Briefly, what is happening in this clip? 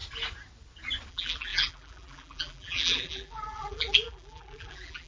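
White Java sparrows calling in a cage: a busy run of short chips, clicks and chirps, with a few wing flutters as birds shift between perches.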